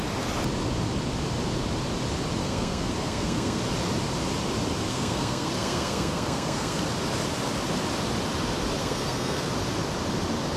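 Ocean waves washing in a steady rush, with wind on the microphone adding a low rumble.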